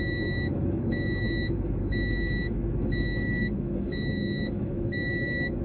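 Concrete mixer truck's diesel engine running with a steady low rumble, while a reversing alarm beeps about once a second.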